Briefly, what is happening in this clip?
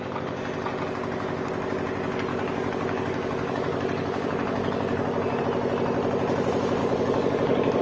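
An engine running steadily with a fast, even chugging pulse, growing gradually louder.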